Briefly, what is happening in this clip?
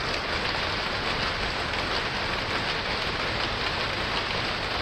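Many power looms running together in a weaving shed, a dense, steady clatter of many machines at once.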